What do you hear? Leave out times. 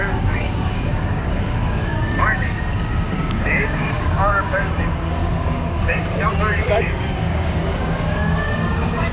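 Outdoor background: a steady low rumble with faint, distant voices chattering now and then.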